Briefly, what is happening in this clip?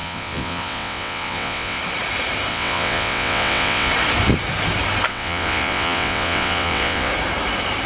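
Freight train of open box wagons rolling away after passing, a steady low rumble of wheels on the rails as the tail recedes.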